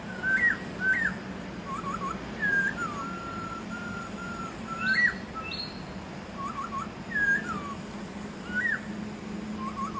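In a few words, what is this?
laughingthrush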